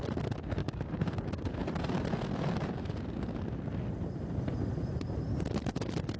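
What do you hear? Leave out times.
Wind buffeting the microphone of a motorcycle riding at speed, a loud, steady rush with road and engine noise beneath it and stronger gusts now and then.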